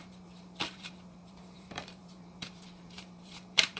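A deck of oracle cards being shuffled by hand in short, scattered riffles about a second apart, ending in a louder sharp slap as a card is laid down on the table. A faint steady low hum runs underneath.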